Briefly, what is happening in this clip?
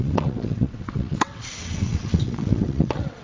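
Tennis balls struck with rackets and bouncing on a hard court.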